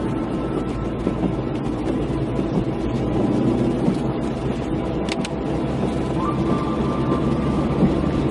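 Car driving on a wet road in the rain: a steady hiss of tyres on wet tarmac over a low, even engine and road hum.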